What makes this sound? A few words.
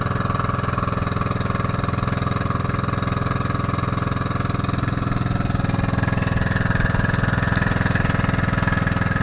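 boat engine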